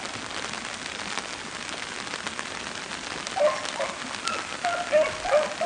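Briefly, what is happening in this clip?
Beagles baying on a rabbit's trail.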